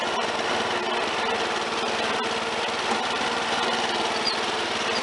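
Snapper LT11 garden tractor's engine running steadily under way, heard close up from the seat.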